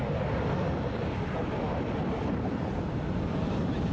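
Jet engines of a Boeing 737 climbing out after take-off at high thrust: a loud, steady rumble, with wind buffeting the microphone.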